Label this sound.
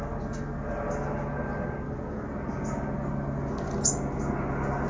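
background hum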